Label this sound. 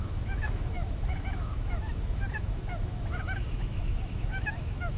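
quail call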